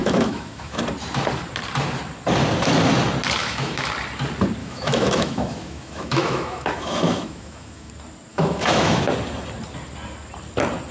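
Irregular knocks and thumps from manual tool work at the base of a post, with a few sharp cracks near the end.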